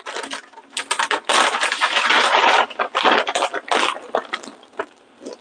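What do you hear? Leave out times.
Crisp cooked bacon being crumbled by hand over a dish, crackling and rustling.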